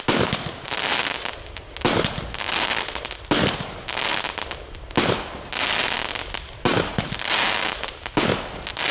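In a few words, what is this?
firework cake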